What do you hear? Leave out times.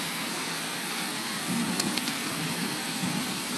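Heavy rain falling steadily in a thunderstorm, a dense even hiss.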